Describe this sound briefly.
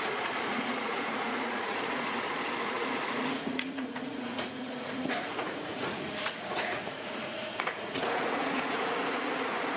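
Paper-tube rolling machinery running: a steady mechanical whir with a low hum and scattered knocks, its sound shifting several times.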